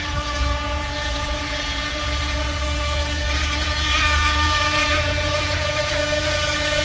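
H102 RC speedboats running flat out across the water, their motors giving a steady whine that grows a little louder about halfway through.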